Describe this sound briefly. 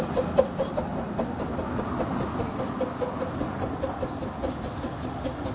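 Running noise of a 15-inch-gauge miniature railway train, first heard from an open coach on the move. After a cut.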